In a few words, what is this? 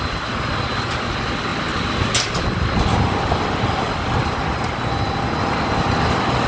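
cooling tower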